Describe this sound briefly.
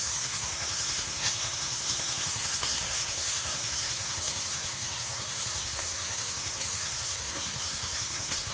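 Duck and vegetables sizzling steadily in a hot metal wok.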